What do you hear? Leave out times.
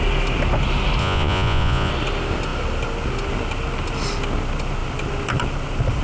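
Car driving on a highway: steady engine and road rumble.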